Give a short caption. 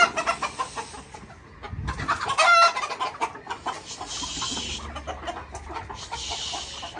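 Chickens squawking and clucking as they are chased toward their coops.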